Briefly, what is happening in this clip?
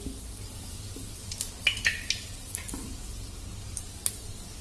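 Hot oil heating in a clay pot on a gas flame, giving a few faint scattered ticks and pops over a low steady hum.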